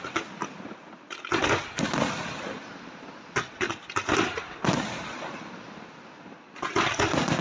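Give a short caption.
Aerial firework shells bursting in a professional display.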